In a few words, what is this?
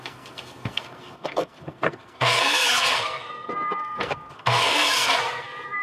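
miter saw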